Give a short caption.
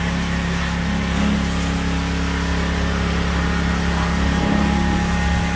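Pressure washer running steadily.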